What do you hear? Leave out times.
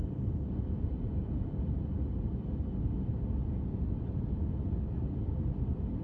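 Steady cabin noise of an Airbus A320 in flight: a constant rushing drone of airflow and engines, with a faint steady whine above it.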